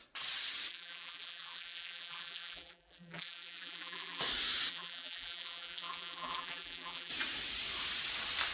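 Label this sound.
spray gun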